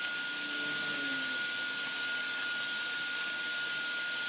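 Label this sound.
hammer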